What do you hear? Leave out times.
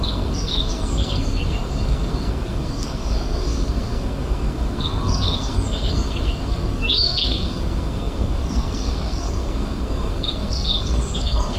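Male Narcissus flycatcher singing.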